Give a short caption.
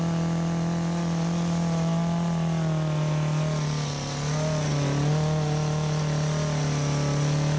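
ECHO PAS2620 two-stroke power head driving an articulating hedge trimmer attachment, running mostly at high throttle while cutting. Several times the engine speed drops away and climbs back as the throttle is eased off and reopened.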